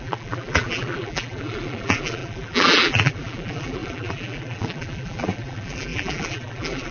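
Paper coin-roll wrapper of a half-dollar roll being picked at and torn open at one end by fingers: a few faint clicks and crinkles, with a short tear about two and a half seconds in.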